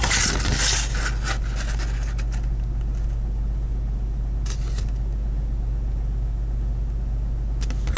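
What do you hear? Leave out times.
Card stock rustling and sliding as it is handled and fitted into a handheld flower-shaped craft paper punch.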